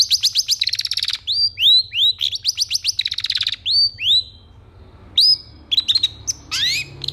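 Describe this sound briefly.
Long-tailed shrike (cendet) singing hard: fast runs of sharp, high-pitched chirps and rapid trills in near-continuous bursts.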